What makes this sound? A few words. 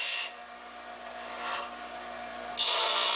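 bench grinder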